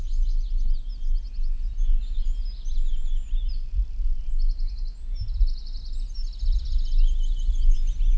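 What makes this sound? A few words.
birds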